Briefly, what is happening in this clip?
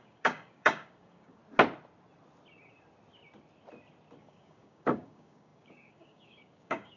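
Hammer driving nails into the wooden framing of a small barn.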